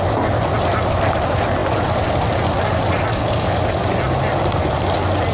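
A large flock of domestic laying ducks quacking together in a steady, dense chatter.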